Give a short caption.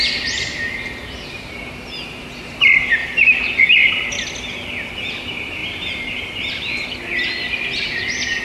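Birds chirping: many quick, high chirps in clusters with short pauses, fairly faint.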